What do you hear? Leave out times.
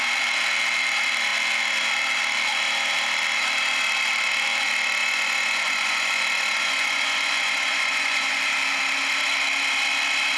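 Suzuki Gladius motorcycle's V-twin engine running steadily while riding downhill.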